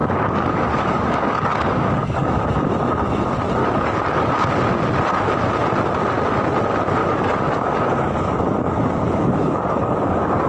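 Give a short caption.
Wind buffeting the microphone of a phone carried on a moving vehicle, over steady road and engine noise. A thin, steady high whine runs through it.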